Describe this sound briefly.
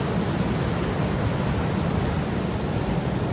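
Irish Sea surf breaking and washing up a flat sandy beach: a steady rushing noise with no single crash standing out.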